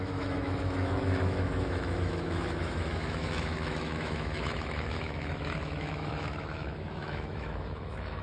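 Two small propeller-driven airplanes flying over in formation, their engines droning steadily. The sound is loudest about a half to one and a half seconds in and slowly fades after.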